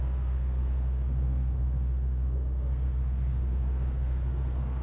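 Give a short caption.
Steady low drone of a harbour ferry's engines, heard on board while underway, over an even hiss of wind and water.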